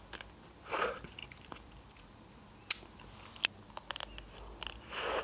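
Pomegranate seeds being bitten and chewed close to the microphone: scattered sharp crunches and pops, with a few clustered together a little after the middle.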